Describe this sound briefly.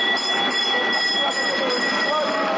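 A tram running past close by on its rails, with people shouting and cheering over it.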